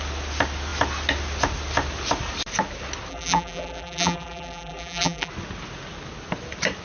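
A large kitchen knife slicing ginger on a thick wooden chopping block. It makes separate knocks, about one or two a second, then a quicker run of chops near the end.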